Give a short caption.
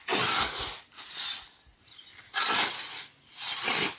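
Two metal shovels scraping and digging into a heap of cement and sand, mixing it by hand.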